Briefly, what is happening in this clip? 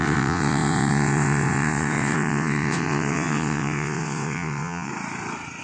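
A motor scooter passing close by.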